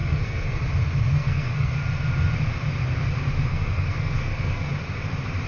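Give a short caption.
Engine of a watercraft towing a tube at speed: a steady low rumble with the rush of wind and spray on the microphone.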